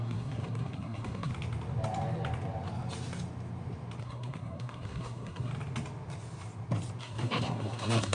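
Paper handling: a passbook and a paper slip being picked up, smoothed and folded, with scattered light clicks and taps that grow busier near the end, over a steady low hum.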